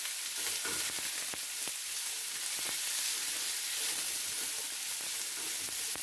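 Julienned carrots and green beans sizzling steadily in hot oil in a deep nonstick frying pan as they are stirred, with scattered small crackles and ticks.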